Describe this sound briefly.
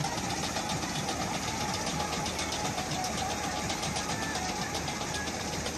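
Diesel engine of a combine harvester running steadily as its unloading auger pours paddy grain into a trolley, with a fast, even ticking over the engine drone.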